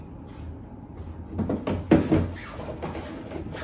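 Filter being fitted into a Samsung AX60R5080WD air purifier's plastic housing: a few short plastic knocks and rubbing, loudest about two seconds in.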